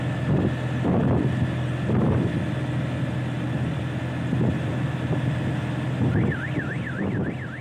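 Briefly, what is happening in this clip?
Auto-rickshaw engine running steadily under way, heard from inside the open cabin, with rough pulses over the drone.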